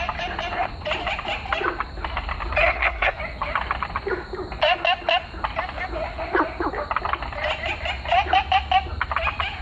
Fuyang Eco Park, Taipei City, Taiwan - Frogs chirping
In the park, Frog sound, Ecological pool
Zoom H2n MS+XY